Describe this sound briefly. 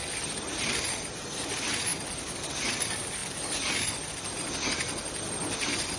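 Automatic cooler bag-making machine running, feeding aluminium foil laminate through its rollers.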